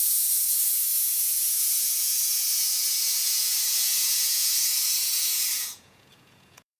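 Steady high hiss of compressed air on an air-brake test rig as the brake chamber is applied and released with the hand valve. It cuts off suddenly about five and a half seconds in.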